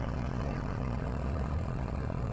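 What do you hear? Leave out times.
Marine engines of a catamaran fast ferry under way at low speed, a steady low drone that holds one pitch throughout.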